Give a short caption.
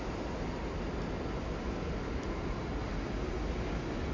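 R68 subway train cars rolling past a station platform: a steady rumble of wheels on rail.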